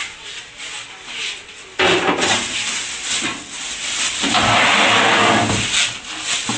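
A knock, then a stretch of rustling and scraping as the packaging of a desktop computer tower is opened and pulled off.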